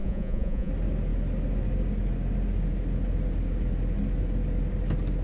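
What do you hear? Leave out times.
Case Puma 155 tractor's six-cylinder diesel engine running steadily under load while pulling a seedbed cultivator, heard from inside the cab.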